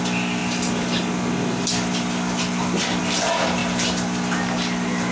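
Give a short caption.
Scattered knocks and rattles of a metal wire dog cage as a beagle is put back inside and the door is handled.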